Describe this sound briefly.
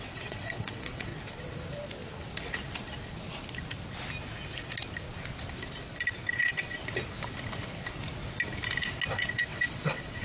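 Scattered light clicks and taps of a metal hand saw being handled and fitted against bamboo stakes.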